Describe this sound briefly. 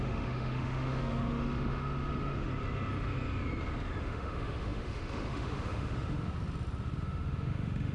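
Bajaj Dominar 400's single-cylinder engine running steadily as the motorcycle is ridden, over a steady rush of riding noise.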